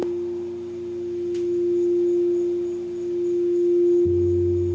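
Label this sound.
singing bowl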